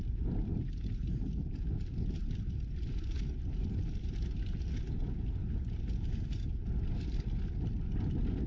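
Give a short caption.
Mountain bike rolling fast down a dirt singletrack: a steady low rumble of wind and tyres on the microphone, with frequent small clicks and rattles from the bike over the rough ground.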